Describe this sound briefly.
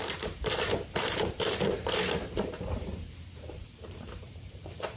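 A plastic lawnmower drive wheel and its mounting hardware being handled and fitted onto the axle.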